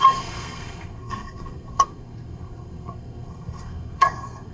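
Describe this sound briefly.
Steam wand of an Olympia Cremina SL espresso machine hissing into a stainless steel pitcher of soapy water, with sharp metallic clinks and taps of the pitcher.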